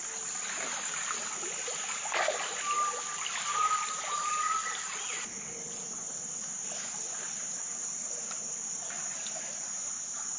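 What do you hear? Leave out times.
Steady high-pitched insect buzz in the forest.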